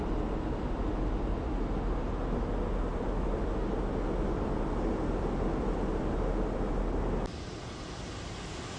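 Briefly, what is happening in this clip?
Steady aircraft noise with no speech, changing at edits.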